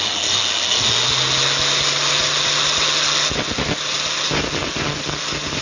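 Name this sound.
angle grinder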